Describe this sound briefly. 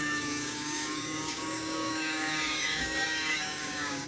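Angle grinder with a cutoff wheel cutting through car-body sheet steel: a high motor whine over a harsh rasping hiss.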